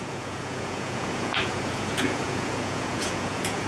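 Mostly quiet room tone with a few faint clicks from a small plastic cosmetic container being handled, the sharpest about one and a half seconds in.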